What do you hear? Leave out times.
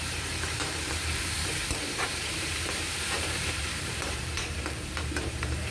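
Tomato puree and onion masala sizzling gently in a metal kadhai over a low gas flame while being stirred with a spoon, which scrapes and clicks against the pan now and then.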